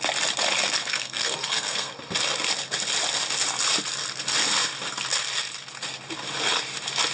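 Clear plastic wrap crinkling irregularly as a rolled diamond-painting canvas is handled, with scattered sharper crackles.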